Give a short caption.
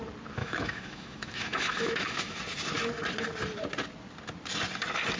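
Pages of a book being turned and handled: paper rustling with light taps and clicks, in short irregular bursts.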